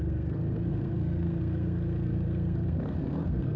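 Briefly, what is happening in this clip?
Yamaha Raptor 700R quad's single-cylinder four-stroke engine running under way on a dirt trail, its pitch stepping up and down several times with throttle and gear changes.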